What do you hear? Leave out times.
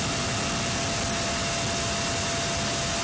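Helicopter in flight heard from the open door gunner's position: a steady rush of engine, rotor and wind noise with a few constant high whining tones.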